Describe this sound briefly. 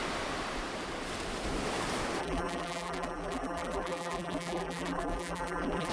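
Small waves breaking and washing up a sandy beach, the surf rising and falling in slow swells.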